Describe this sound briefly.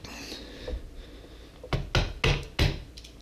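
Sharp knocks and clacks as a metal multitool grips and twists the cap of a plastic 1-litre soda bottle, about half a dozen.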